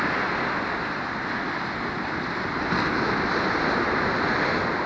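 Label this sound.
ocean waves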